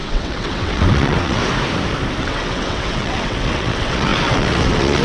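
Ocean surf breaking and washing over jetty rocks, a steady rush with a heavier surge about half a second in, with wind buffeting the microphone.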